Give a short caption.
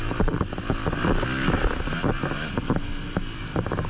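Honda 250 motocross bike engine heard from the rider's onboard camera, revving up and dropping back again and again as it rides round a dirt track. Wind rushes on the microphone and the bike clatters over the bumps.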